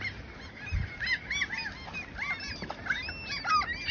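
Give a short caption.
A flock of gulls calling over water.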